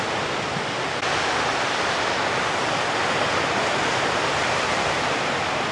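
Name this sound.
ocean waves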